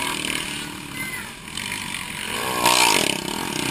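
Motocross dirt bikes running through a corner, their engines revving; about three seconds in, one bike revs hard close by, its pitch sweeping up then down, the loudest moment.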